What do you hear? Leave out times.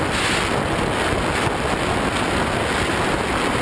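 Loud, steady wind rush over a wing-mounted camera on a ParkZone Habu electric ducted-fan RC jet in flight.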